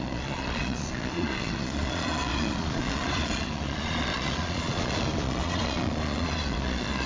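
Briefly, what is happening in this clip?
A freight train's intermodal well cars, loaded with containers and trailers, rolling past at speed: a steady, loud rumble of steel wheels on rail with repeated clacks as the wheels cross the rail joints.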